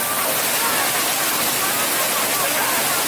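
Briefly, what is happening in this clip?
Floor-level fountain jets spraying up and splashing back onto wet paving: a steady rushing of water, with children's and crowd voices faintly over it.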